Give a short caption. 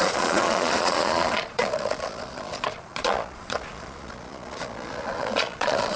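Skateboard wheels rolling over concrete, with sharp clacks of the board popping, hitting and landing several times.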